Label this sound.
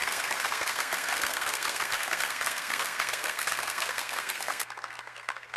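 applause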